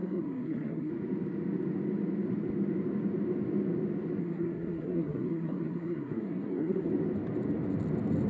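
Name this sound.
jet airliner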